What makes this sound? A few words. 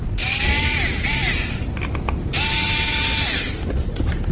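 electric screwdriver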